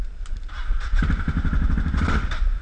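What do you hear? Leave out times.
Yamaha XT660X's single-cylinder engine through Leo Vince exhausts.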